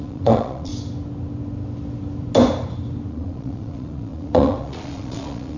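Three steel-tip darts striking a steel-tip dartboard, one sharp thud about every two seconds, over a steady low hum.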